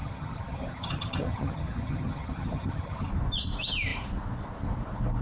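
Computer mouse clicking: a quick cluster of clicks about half a second in, over low room noise. About halfway through comes a short, high chirp that falls in pitch.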